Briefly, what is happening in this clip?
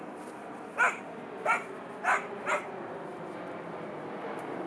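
Three-month-old puppy barking in play: about nine short, high yapping barks in two quick runs.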